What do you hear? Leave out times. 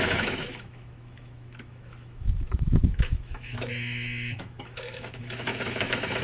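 Singer 237 sewing machine running fast and steadily, stitching through fabric with the feed dogs pulling it along.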